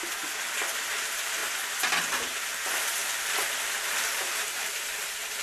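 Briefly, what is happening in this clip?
Macaroni, vegetables and spices sizzling in a hot frying pan while a wooden spatula stirs them, a steady frying hiss with a few short knocks of the spatula.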